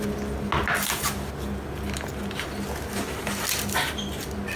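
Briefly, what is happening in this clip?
Ice cubes being twisted out of a silicone ice cube tray and dropped into a glass bowl of cold udon, making sharp clinks and knocks against the glass.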